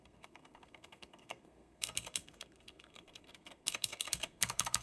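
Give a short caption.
Fast typing on a Tecware Phantom 87 tenkeyless mechanical keyboard with hot-swappable Outemu switches.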